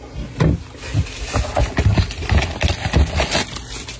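Cardboard trading-card blaster box handled on a table: an irregular run of knocks, taps and scuffs as it is picked up, moved and set down.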